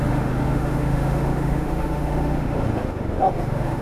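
Royal Enfield Meteor 350's single-cylinder engine running steadily while the bike is ridden, a low even hum with road and wind noise.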